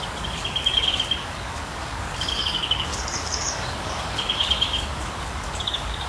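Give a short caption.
Small songbirds singing.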